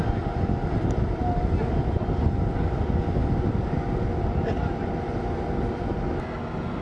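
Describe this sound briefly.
Steady drone of heavy machinery engines running, with a steady tonal hum on top and no clear starts or stops.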